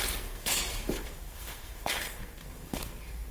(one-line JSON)
{"title": "SKAM Mojo, Bowlingbahn", "date": "2009-11-01 10:45:00", "description": "Aus der Serie \"Immobilien & Verbrechen\": Abriss in Progress - Was ist von den Künstlerateliers und dem beliebten Club geblieben?\nKeywords: Gentrifizierung, St. Pauli, SKAM, Mojo, Tanzende Türme, Teherani, Strabag, Züblin", "latitude": "53.55", "longitude": "9.97", "altitude": "24", "timezone": "Europe/Berlin"}